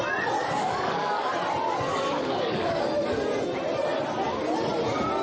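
A roomful of children's voices talking over one another at once, with a laugh at the start.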